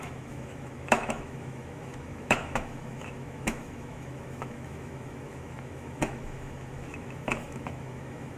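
Wooden rolling pin rolling out pastry on a board, knocking and clacking against the board about seven times at uneven intervals, over a steady low hum.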